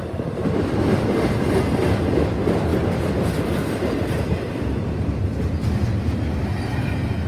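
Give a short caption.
Double-stack intermodal freight cars rolling past at track side: a loud, steady rumble of steel wheels on the rails that swells and eases as the cars go by.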